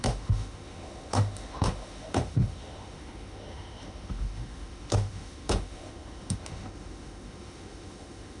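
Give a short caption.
Thick slime being squeezed and poked by fingers.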